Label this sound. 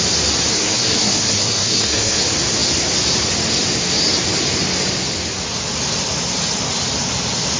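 ambient noise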